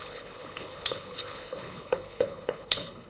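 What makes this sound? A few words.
spoon stirring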